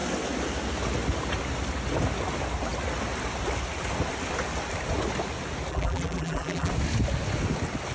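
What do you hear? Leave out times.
River water flowing and splashing around an inflatable raft, with wind buffeting the microphone.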